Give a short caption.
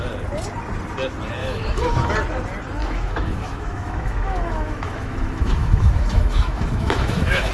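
Ballpark sound with low background chatter and a low rumble of wind on the microphone.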